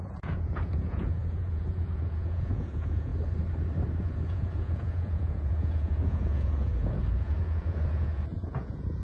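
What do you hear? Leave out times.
Diesel engine of heavy earthmoving machinery running steadily under load.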